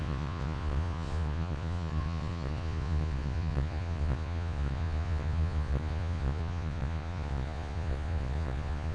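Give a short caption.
City street ambience: a steady low rumble of road traffic.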